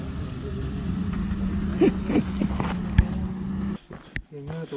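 Steady high-pitched insect chirring over outdoor ambience, with a low rumble and a steady low hum that drop away suddenly about four seconds in, and a few sharp clicks.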